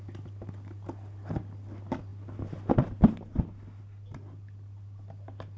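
Folding knife cutting through the packing tape on a cardboard box: irregular scrapes, clicks and knocks of blade and hands on the cardboard, loudest a little after two and a half seconds in, then fading to light scratches.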